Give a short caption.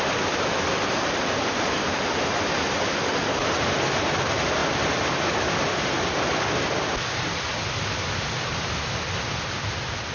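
Mountain creek rushing over small rocky cascades: a steady, even rush of water.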